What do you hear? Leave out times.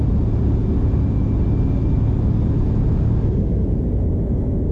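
Rotax 912 flat-four engine and propeller of a Skyranger microlight running steadily on the approach to land, heard from inside the cockpit with wind rush.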